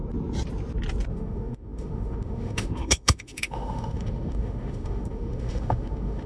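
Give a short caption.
Steady low hum inside a car cabin under scattered clicks, crackles and scrapes of hands handling food, with denser bursts several times.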